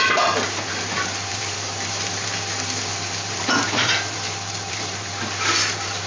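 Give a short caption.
A pot of vegetables boiling hard under a glass lid.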